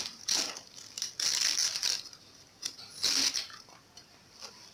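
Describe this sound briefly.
Kitchen knife cutting the rind off a whole pineapple: irregular short cutting strokes through the tough skin.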